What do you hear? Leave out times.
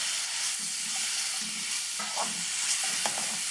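Onion-tomato masala frying in butter in a pan, a steady sizzle with a spatula stirring and scraping now and then. The tomatoes are being cooked down until soft and mushy.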